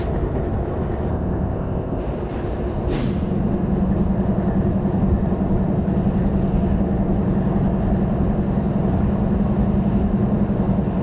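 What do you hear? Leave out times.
BNSF diesel-electric locomotives standing and running, a steady engine rumble.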